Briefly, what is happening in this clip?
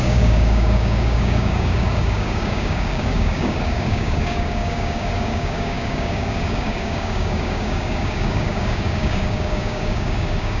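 Volvo B9TL double-decker bus running at a steady speed, heard inside the passenger cabin. The engine and road noise make a continuous low drone.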